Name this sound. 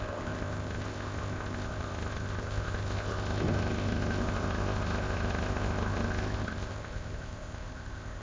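diesel engine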